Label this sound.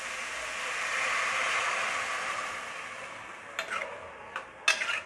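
frying vegetables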